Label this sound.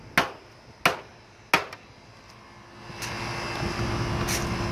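hammer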